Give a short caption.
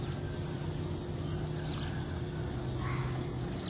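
Outdoor background noise: a steady low hum and hiss, with a few faint high chirps.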